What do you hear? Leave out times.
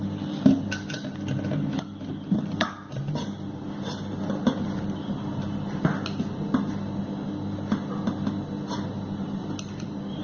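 A steel spoon scraping and knocking against stainless-steel bowls as thick dosa batter is scooped from one bowl into another, with irregular clinks.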